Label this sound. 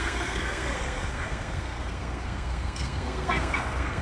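traffic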